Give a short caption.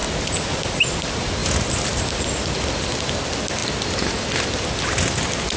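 Eurasian bullfinches pecking and cracking sunflower seeds on snow: many small, sharp, irregular clicks.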